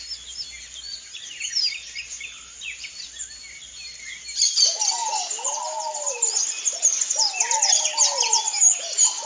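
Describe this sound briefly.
Many small songbirds chirping and calling together in a dense, overlapping chorus of quick high notes.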